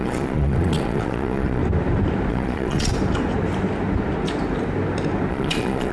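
Mouth sounds of people chewing and biting grilled skewered meat, with scattered small clicks and taps over a steady low background hum.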